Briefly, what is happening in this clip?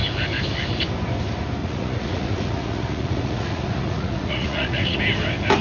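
A steady low rumble with indistinct voices and a few short, high chirps.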